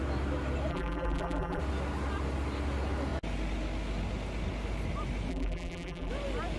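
Allis-Chalmers farm tractor's engine running with a steady low drone, with people's voices chattering over it. About halfway through there is a brief dropout, after which the drone sits slightly lower.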